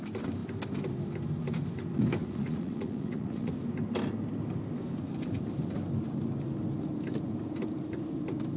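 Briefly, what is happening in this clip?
Cabin road and tyre noise of a 1997 Audi A6 Avant driving slowly.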